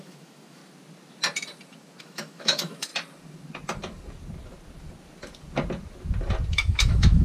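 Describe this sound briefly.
Hand ratchet clicking in short runs as a transmission mount bolt is turned, with metal-on-metal clinks of the tool in the engine bay.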